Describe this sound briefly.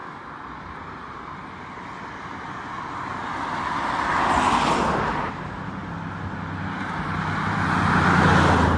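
Road traffic passing on the bridge roadway.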